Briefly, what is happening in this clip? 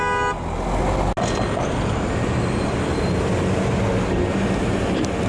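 Steady city street traffic.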